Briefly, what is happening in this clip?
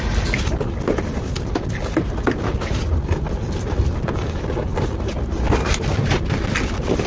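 Latex balloons being handled while a balloon neck is tied to a water-filled weight balloon.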